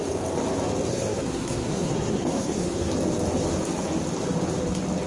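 Prawns, chopped tomato and red onion sizzling steadily in a frying pan, with a spatula stirring through them and making a few faint scrapes.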